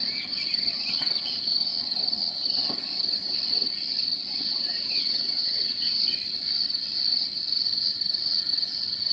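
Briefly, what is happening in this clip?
Crickets chirping in a faint, steady, high-pitched trill that never lets up.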